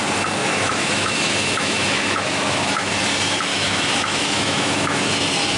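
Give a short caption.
H-beam welding line running.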